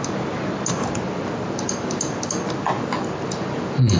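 Scattered, irregular clicks of a computer keyboard and mouse, about a dozen sharp taps over a steady faint background hiss, as keys such as Shift and Alt and the left mouse button are pressed.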